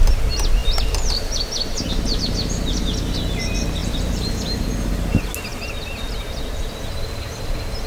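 Outdoor field ambience: a small bird sings a quick run of high chirps through the middle seconds, over a faint low rumble.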